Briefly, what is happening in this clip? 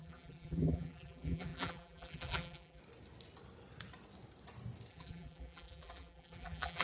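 Bicycle rattling and clicking with irregular sharp clicks as it rides over a cracked paved trail.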